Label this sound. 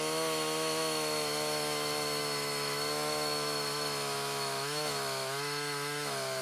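chainsaw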